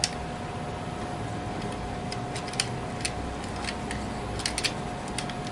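Scattered light clicks and ticks as an HO scale model steam locomotive and tender are handled and seated on the track, the wheels and coupler clicking into place, with a quick run of three clicks near the end. A faint steady hum sits underneath.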